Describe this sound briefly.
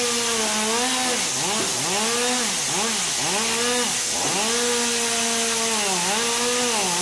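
Log sawmill cutting through a large log: a pitched whine that wavers and dips again and again, over a steady machine hiss and hum.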